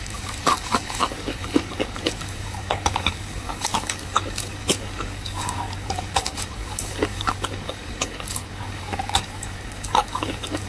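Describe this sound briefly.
Dry chunks of white khadi clay being bitten and chewed close to the microphone: irregular sharp crunches and crumbles throughout. A steady low hum runs underneath.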